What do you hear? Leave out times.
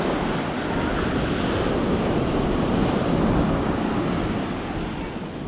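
Atlantic surf breaking close by and washing up the sand, swelling and easing as each wave comes in. Wind buffets the microphone underneath.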